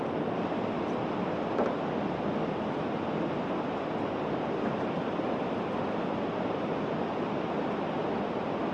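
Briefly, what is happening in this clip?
Steady rushing of water pouring through the open spillway gates of a dam, an even, unbroken noise.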